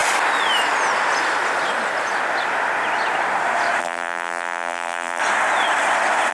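Distant Airbus A320 jet engines running: a steady rushing noise that slowly grows louder, with small birds chirping over it. A louder rush cuts off abruptly about half a second in.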